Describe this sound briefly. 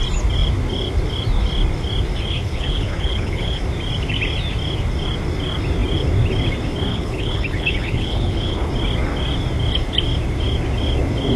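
Insects chirping in a steady, evenly repeating pulse.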